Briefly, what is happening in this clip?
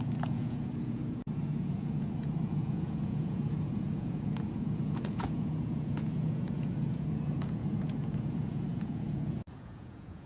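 Steady low hum of a refrigerated meat display case, with scattered clicks and crinkles of plastic-wrapped meat packages being handled.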